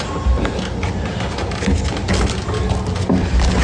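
Scattered knocks and thumps of a person crawling through a plastic playground play structure, with hands, knees and body bumping the plastic panels and padded floor. Several sharp knocks come in the second half, and the loudest thump is near the end.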